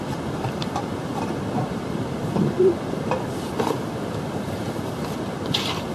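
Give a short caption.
Scattered light clicks and taps of Powerglide automatic transmission valve body parts being handled and fitted together on newspaper, over a steady hiss.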